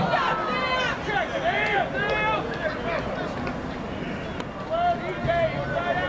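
Several voices shouting and calling across a lacrosse field during play, overlapping one another.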